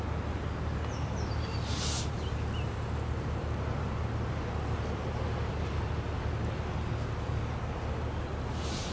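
Steady low drone of a passing electrically propelled inland motor cargo ship, with water noise; a short high hiss about one and a half seconds in and again near the end.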